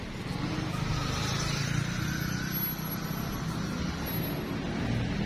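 Road traffic close by: car and motorcycle engines running in slow, queued traffic, a steady hum of engines and tyres.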